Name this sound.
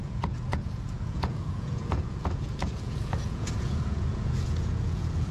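cleaver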